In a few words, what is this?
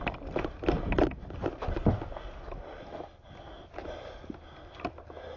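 footsteps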